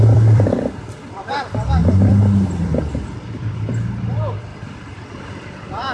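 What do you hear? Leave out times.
Off-road 4x4 engine revved hard in about five separate bursts, each climbing and falling back, as it strains to free a Jeep Grand Cherokee stuck on its axle on rocks.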